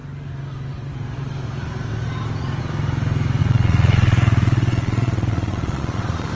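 Small motorcycle engine running steadily, growing louder to a peak about two-thirds of the way in, then easing slightly.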